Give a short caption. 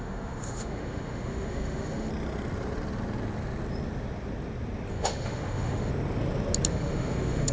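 Benelli motorcycle engine running as the bike pulls away and rides slowly through traffic, mixed with wind rumble on the camera microphone and growing slowly louder.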